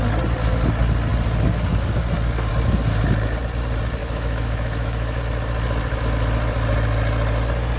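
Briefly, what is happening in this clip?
Sumitomo S160 excavator's diesel engine running steadily while the machine digs and lifts mud out of a ditch.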